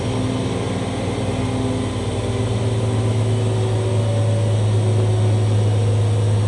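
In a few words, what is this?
crane engine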